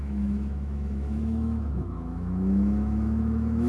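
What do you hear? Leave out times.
Drift car engine revving up and down over and over as the throttle is worked through a drift, with tyres squealing and skidding.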